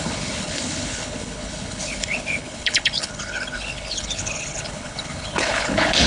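Birds chirping a few times over quiet outdoor background noise, then a single sharp crack near the end: a hurley striking a sliotar.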